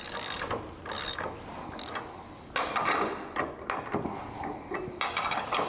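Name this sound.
ratchet wrench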